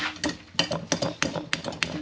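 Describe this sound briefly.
Hand hammer striking metal fastenings in an old wooden boat timber clamped in a bench vice, to work them out.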